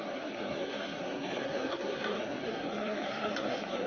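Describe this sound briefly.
JCB 3DX backhoe loader's diesel engine running steadily while the backhoe arm digs and drags out shrub roots. Occasional short, sharp cracks and knocks come through from roots and branches breaking.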